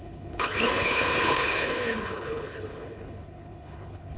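Electric hand mixer whisking eggs and sugar in a stainless steel bowl: the motor whirs up about half a second in, then winds down and fades. A sharp knock comes near the end.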